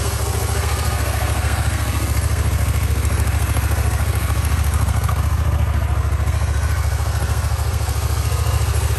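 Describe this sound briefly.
Honda VTR250's 250 cc V-twin engine idling steadily, with no revving.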